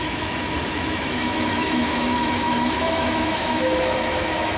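Double-deck electric regional train pulling slowly out of the station: a low rumble with an electric whine in short steady tones that change pitch as it gathers speed.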